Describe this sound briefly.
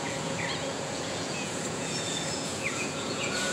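Outdoor garden ambience.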